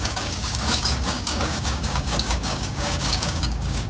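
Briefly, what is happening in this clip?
Fast back-and-forth scrubbing on a greasy metal gas-grill plate: a steady rasping scrape.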